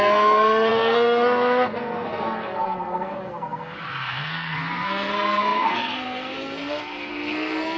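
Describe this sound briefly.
BMW S85 5.0-litre V10 in a swapped BMW 1 Series, revving out.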